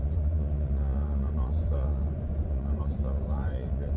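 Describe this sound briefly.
Steady low road and engine rumble of a car driving on a highway, heard from inside the cabin.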